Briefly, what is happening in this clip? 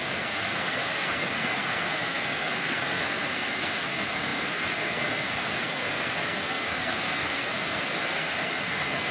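Small forest stream cascading over rocks: a steady rush of water.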